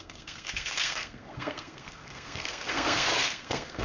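Crinkling and rustling of small plastic drill bags and the diamond painting canvas being handled, in irregular rustles with small clicks; the loudest, longest rustle comes about three seconds in.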